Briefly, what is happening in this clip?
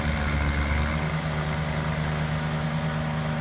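Stump grinder's engine running steadily at high speed while its cutter wheel grinds into a tree stump.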